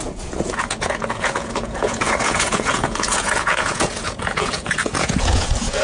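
Scissors cutting the packing tape on a cardboard shipping box and the flaps being pulled open: a run of irregular clicks, scrapes and crackles of tape and cardboard.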